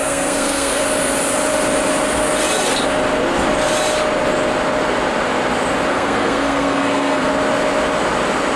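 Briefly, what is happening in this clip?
Citizen A32VII Swiss-type CNC lathe machining a brass part under coolant.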